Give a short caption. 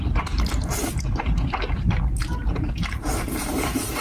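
Close-miked eating of thick noodles in spicy sauce.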